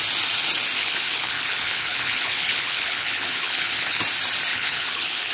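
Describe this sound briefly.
Masala-coated pearl spot fish (karimeen) frying in hot coconut oil with curry leaves in a nonstick pan, a steady sizzle.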